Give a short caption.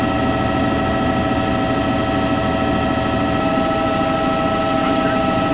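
Steady helicopter turbine and rotor drone heard from inside the aircraft, with several high whining tones over a noisy hum. The pitch of the tones shifts slightly at each cut.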